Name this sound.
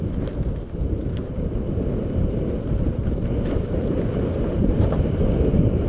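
mountain bike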